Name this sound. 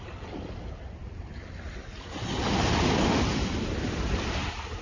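ocean wave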